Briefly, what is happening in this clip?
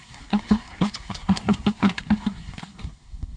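A woven bamboo basket is dipped into shallow, weedy muddy water and lifted out. Water sloshes and trickles through the weave, with scattered splashes.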